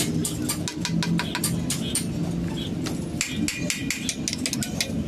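Steel hand tool clicking and scraping against the metal hub and spindle nut of a Bedford truck's front wheel, in irregular light metallic knocks that come faster and sharper a little over halfway through.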